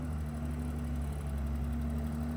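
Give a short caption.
Komatsu D51PX bulldozer's diesel engine running continuously.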